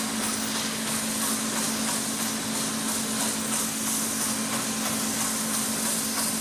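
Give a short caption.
Nickel Plate Road 765, a Lima-built 2-8-4 Berkshire steam locomotive, approaching under steam: a loud, steady rush of running noise over a constant low hum.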